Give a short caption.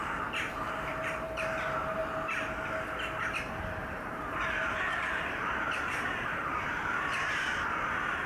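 A large winter roost of hooded crows and rooks, many birds cawing at once in a dense, unbroken chorus of overlapping calls.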